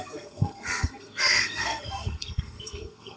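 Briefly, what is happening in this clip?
Crows cawing faintly, several separate calls.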